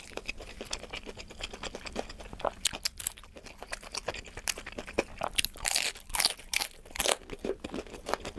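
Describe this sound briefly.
Crispy deep-fried samosas being bitten and chewed close to the microphone: a dense run of crackly crunches, played back at double speed.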